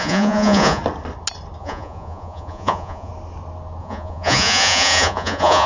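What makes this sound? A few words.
cordless drill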